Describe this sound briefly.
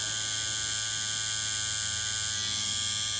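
Cartridge tattoo machine running with a steady, unbroken buzz while its needle shades fur texture into skin.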